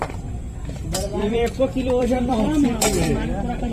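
Light knocks on a stainless steel plate as dough balls are set down on it: three sharp taps, near the start, about a second in, and a louder one about three seconds in.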